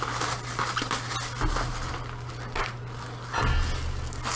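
Trading-card packaging being handled: the crinkle and rustle of wrapped hockey card packs and box, with two sharp taps about three and three-and-a-half seconds in.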